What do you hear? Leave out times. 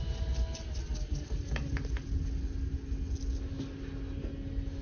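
Steel scraper blade being rubbed back and forth on wet 1200-grit sandpaper, a faint wet scraping as the edge is honed.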